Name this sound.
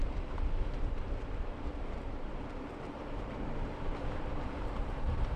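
electric car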